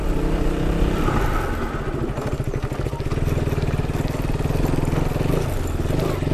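KTM Duke's single-cylinder engine running as the motorcycle is ridden over a rough off-road trail, its firing pulses steady with the throttle rising and easing a little.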